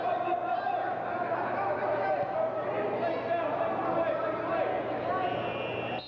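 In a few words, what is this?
crowd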